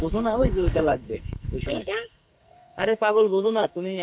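Speech: two people talking in conversation, with a short pause a little past the middle and a low rumble under the voices during the first half.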